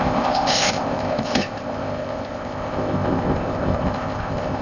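Sawmill engine running steadily at idle, with a short hiss a little under a second in and a sharp knock just after.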